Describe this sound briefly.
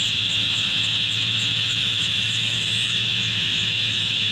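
Steady high-pitched insect chorus trilling without a break.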